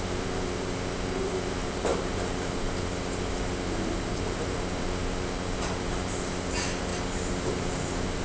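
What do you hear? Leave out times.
Steady low room hum under an even hiss, with a few faint knocks.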